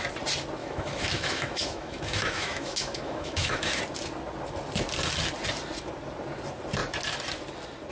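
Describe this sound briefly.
Chef's knife cutting a green bell pepper on a plastic cutting mat.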